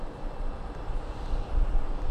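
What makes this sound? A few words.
airplane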